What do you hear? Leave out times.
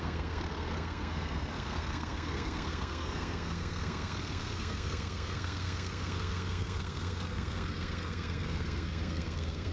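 Boeing 747-8F freighter's four GEnx turbofan engines as the jet lands and rolls out on the runway: a steady heavy rumble.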